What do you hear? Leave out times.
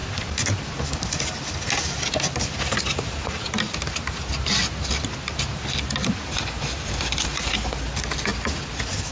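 Scattered sharp clicks and knocks of split bamboo strips being handled and tied onto a curved bamboo frame.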